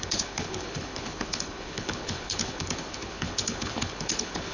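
Typing on a computer keyboard: a run of quick, uneven key clicks as a sentence is typed out.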